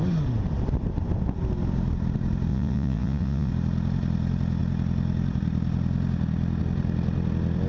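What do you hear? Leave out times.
A motorcycle engine runs steadily under the ride.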